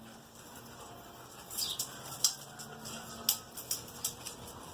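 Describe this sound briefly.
Chimes ringing.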